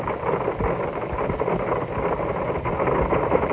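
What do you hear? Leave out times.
Rain falling steadily on a car's windscreen and roof, heard from inside the cabin as a dense hiss of many small drop taps.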